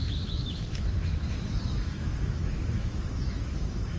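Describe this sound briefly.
Birds chirping over a steady low outdoor rumble.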